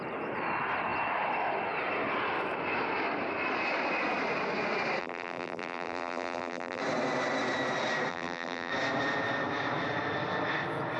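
Twin-engine Boeing 767-300ER jet climbing out after takeoff and passing overhead: a loud, steady engine roar that builds about half a second in, with a high engine whine that slides slowly down in pitch as the aircraft goes over and away.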